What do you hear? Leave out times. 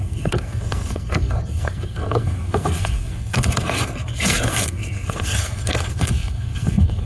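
Scattered small clicks and knocks of a hand tool and metal parts being handled at the clutch pedal bracket under a Toyota Tacoma's dashboard, during work on the clutch master cylinder.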